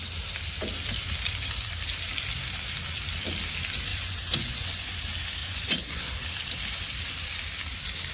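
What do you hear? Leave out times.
Chicken and ribs sizzling on the hot grate of a large charcoal grill: a steady hiss with scattered crackles and pops.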